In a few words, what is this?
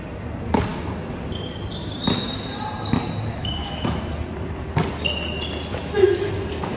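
basketball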